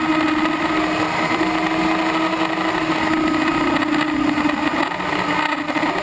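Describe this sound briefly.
Kawasaki ZX-10R's inline-four engine pulling hard in sixth gear at very high speed, its note rising slowly and steadily as the bike accelerates, over heavy wind rush.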